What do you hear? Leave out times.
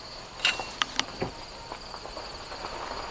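Insects calling in a steady, evenly pulsing high chorus over a summer field.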